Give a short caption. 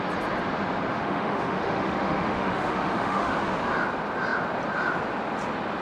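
Steady roar of airport apron noise from jet aircraft and ground equipment.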